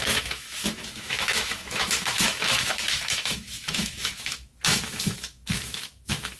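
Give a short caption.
Butcher paper rustling and crinkling inside a cotton infant bodysuit as hands smooth and flatten the fabric over it. It comes as a quick run of short scratchy rustles, pausing now and then.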